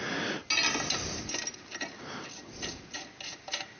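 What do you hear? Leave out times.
Small metallic clicks and light scraping as a transmission case is set onto its bench holding fixture and handled into place.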